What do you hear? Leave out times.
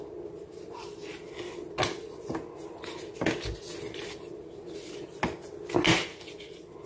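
Scattered light knocks and clicks of food-prep handling on a pastry mat.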